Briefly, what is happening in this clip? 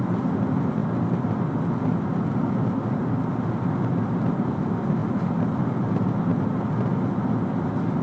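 Steady in-flight cabin noise of a Boeing 777-300ER: the even rumble and rush of its GE90 engines and the airflow over the fuselage, unchanging throughout with no separate events.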